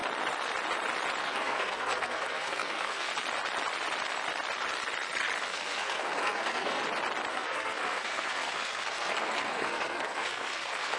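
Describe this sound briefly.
Steady rushing noise of wind and propeller picked up by the onboard camera of a Volantex Ranger 2000 FPV plane in flight.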